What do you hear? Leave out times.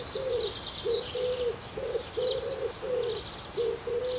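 A pigeon cooing in three long bouts of repeated phrases, each bout ending on a single short coo.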